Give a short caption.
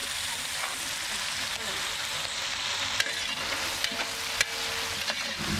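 Chopped onions, tomatoes and coriander sizzling in groundnut oil in a large metal pot, the frying base for a fish curry. A metal spatula stirs them, scraping and clicking against the pot many times.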